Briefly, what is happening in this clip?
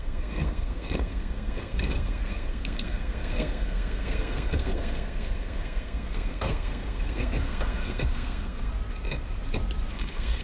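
Hand-held chisel cutting and clearing wood from a carved woodblock: irregular small clicks and scrapes of the blade in the wood, over a steady low hum.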